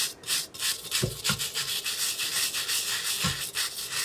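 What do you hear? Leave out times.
A toothbrush scrubbing the wet, rusty steel of a WWII German helmet: fast, scratchy back-and-forth strokes.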